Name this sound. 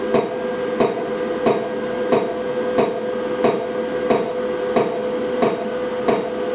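UV disinfection robot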